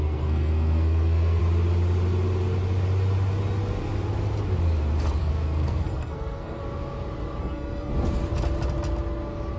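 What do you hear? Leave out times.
Dennis Trident double-decker bus on the move, heard from the upper deck.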